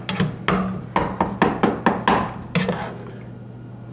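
Kitchen knife chopping on a cutting board: quick, uneven strokes about three a second that stop about three seconds in.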